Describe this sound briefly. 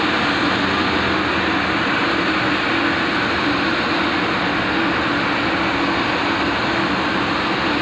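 Steady jet noise from a Boeing 747-230B freighter on the airport ramp: an even rushing hiss over a low steady hum.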